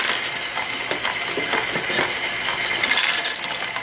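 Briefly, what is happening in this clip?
Many marbles clattering and clicking down the wooden tracks of a homemade marble machine.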